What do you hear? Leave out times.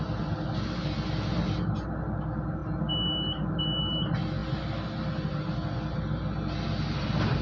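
Solaris Urbino 12 city bus idling while stationary, heard from inside, with a steady engine hum.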